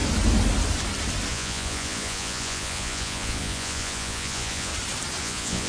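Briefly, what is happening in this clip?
Steady rain hissing throughout.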